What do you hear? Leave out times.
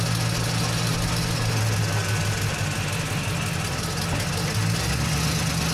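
Axial SCX10 RC crawler's electric motor and gearbox running with a steady low hum, heard through its onboard camera.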